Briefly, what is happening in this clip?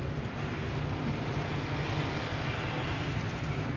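Steady street traffic noise, a continuous low rumble of passing vehicles, with a few faint clicks on top.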